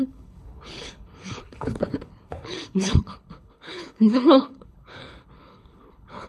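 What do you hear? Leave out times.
Cat hissing at a hand in a series of short, breathy bursts.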